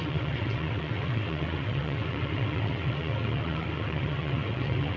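Steady low hum with an even hiss of room noise and no distinct sounds.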